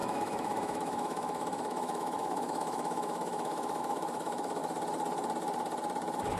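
Steady, fast mechanical whirring clatter with a constant hum, running evenly and cutting off abruptly near the end.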